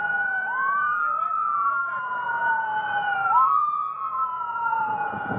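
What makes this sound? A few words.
siren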